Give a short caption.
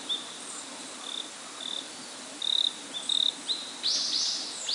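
Insects chirping.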